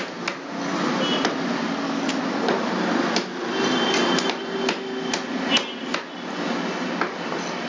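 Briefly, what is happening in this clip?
A large fish-cutting knife chopping a carp fillet on a wooden log block: many sharp, irregular knocks of the blade striking the wood, over steady background noise.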